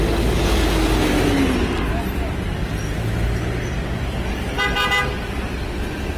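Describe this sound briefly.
Street traffic in a jam.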